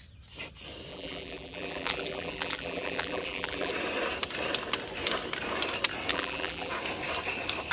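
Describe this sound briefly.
Aerosol spray paint can hissing in long bursts as red paint is sprayed onto a tractor's metal footstep.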